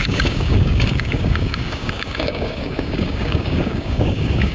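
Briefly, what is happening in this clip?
Mountain bike riding down a dirt singletrack: wind buffeting the camera microphone and a steady low rumble of tyres and bike over rough ground, with scattered short ticks and rattles.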